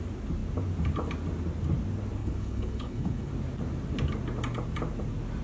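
Scattered faint clicks as paracord is worked through a tight knot with a paracord needle, over a low steady hum.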